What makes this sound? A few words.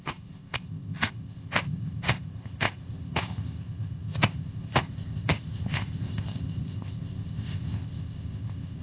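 hoe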